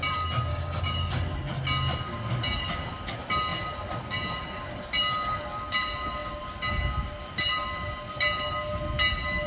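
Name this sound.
steam locomotive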